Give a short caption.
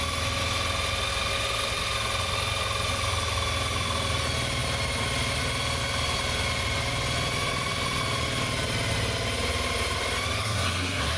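Jigsaw cutting the hob opening in a wooden countertop with a vacuum running, over the steady low running of a 5000-watt diesel generator.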